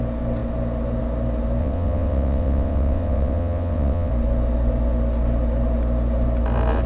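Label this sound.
hum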